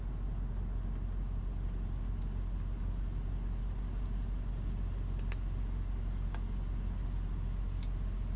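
Semi-truck's diesel engine idling, a steady low drone heard inside the sleeper cab, with a few faint clicks of cutlery on a plate in the second half.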